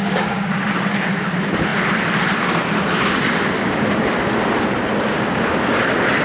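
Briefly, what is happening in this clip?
Explosive demolition charges firing in sequence to fell a steel television tower.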